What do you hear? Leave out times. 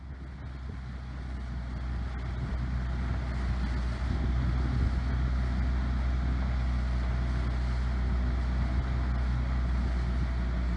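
A boat's outboard motor running at a steady speed, with rushing floodwater and wind on the microphone.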